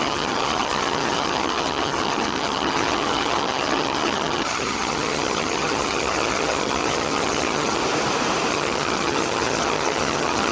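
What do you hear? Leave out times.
Shallow river water rushing steadily over rocks, an even splashing hiss.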